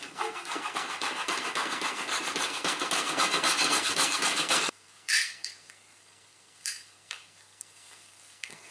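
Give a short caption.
Hacksaw cutting through the moulded body of a mains cable connector along its seam, in quick back-and-forth strokes.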